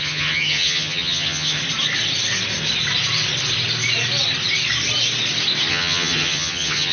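A cageful of budgerigars chattering, with many overlapping chirps and tweets at once, over a steady low hum.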